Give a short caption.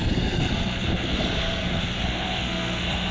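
John Deere 5305 tractor's three-cylinder diesel engine running steadily under load as it pulls a heavily overloaded trolley over soft sand.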